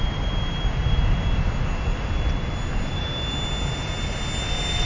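Electric ducted fan of an RC jet in flight: a steady high whine that climbs slightly in pitch and grows a little louder near the end, over a low rumble.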